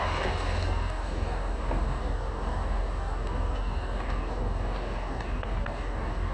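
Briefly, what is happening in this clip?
Water splashing in several bursts beside a kayak, with sharp clicks and knocks against the hull, over a steady low rumble.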